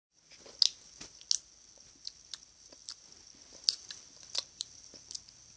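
Handling noise from a phone being moved against fabric and a plush puppet: irregular sharp crackles and clicks, about one every half second, over a faint steady hiss.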